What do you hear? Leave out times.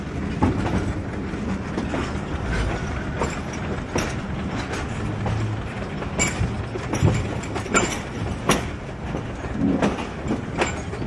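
Passenger train coaches rolling slowly, heard from on board: the wheels give irregular sharp clacks over rail joints and yard points above a steady low rumble and hum.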